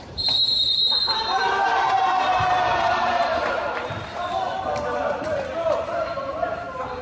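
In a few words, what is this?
referee whistle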